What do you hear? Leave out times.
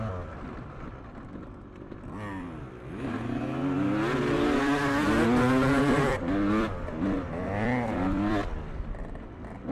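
Motocross bikes racing on the track, several engines revving up and dropping off again and again with overlapping rising and falling pitches.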